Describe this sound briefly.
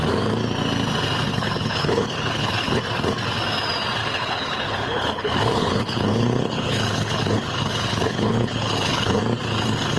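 Loud Scania R620 V8 diesel revved again and again while standing still.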